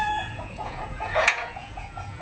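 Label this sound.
chicken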